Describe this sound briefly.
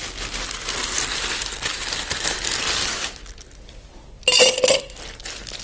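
Rustling and crinkling as ice is dug out for the drink.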